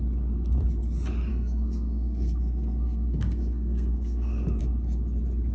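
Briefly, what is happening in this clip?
The tip of a small knife scratching and scoring a design into a pumpkin's skin: faint, irregular scraping with light ticks, over a low steady hum.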